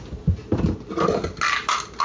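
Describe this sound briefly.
Supplement containers and a shaker cup being handled: a string of irregular clicks, knocks and light rattles.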